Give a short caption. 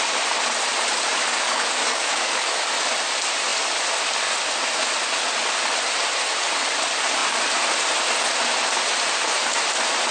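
Soft rain falling steadily: an even hiss with faint scattered drop ticks.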